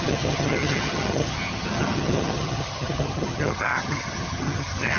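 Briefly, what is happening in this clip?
Wind blowing across the microphone over the wash of waves breaking on a rocky shore.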